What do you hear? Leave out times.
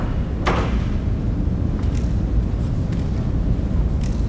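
Hands tapping lacrosse stick shafts back and forth between fingers and palms: a few faint, irregular taps over a steady low room rumble.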